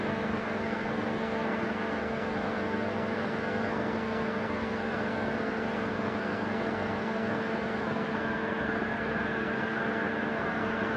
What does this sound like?
radio fuzz1
military, transmitter, government, telecommunication, distortion, radio, noise, receiver, morse, communication